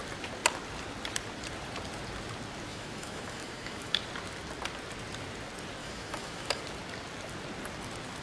Herserange, France - Rain symphony - VII - Allegro
This is a one hour sound of the rain onto the gigantic roofs of an abandoned factory. This warehouse is the Herserange wire drawing plant, located in Lorraine, France. It has been in a state of abandonment for 20 years. In 1965, Longwy area was the lifeblood of 26,000 steelmakers. Today, absolutely everything is dead. Areas are devastated, gloomy and morbid.
Fortunately, I had the opportunity to make a poetic visit, since I had the rare and precious opportunity to record the rain in all its forms. The gigantic hangar offers a very large subject, with many roof waterproofing defects.
I made two albums of this place : a one-hour continuity of rain sound (the concerto) and a one-hour compilation of various rain sounds (the symphony). Here is the sound of the symphony.
VII - Allegro